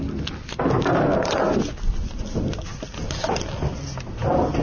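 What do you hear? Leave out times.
Scattered sharp clicks and knocks, with a few short bursts of rustling.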